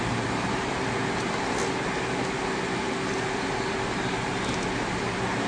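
Steady mechanical hum and hiss of running equipment in the room, with a faint constant tone under it and no changes.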